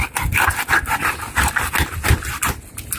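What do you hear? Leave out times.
Knife cutting and scraping through a freshly landed tuna on a wet cutting board: a run of irregular wet clicks and scrapes.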